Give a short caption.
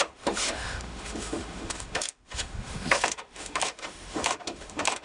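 Hand tools and hands working a bolt loose on a Land Rover Defender's front panel frame: irregular metal knocks and scrapes.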